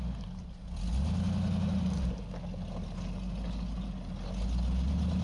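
A 4x4 Jeep's engine working through a trail obstacle, its throttle opening in three surges and easing back between them.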